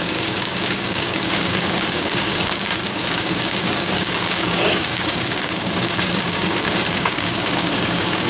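Salmon fillet sizzling steadily as it pan-sears in a nonstick frying pan, with fine crackling pops throughout.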